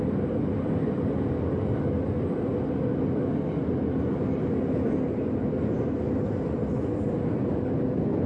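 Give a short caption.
Retro Moscow metro train running in the tunnel, heard from inside the carriage: dense wheel-and-track rumble under a steady whine.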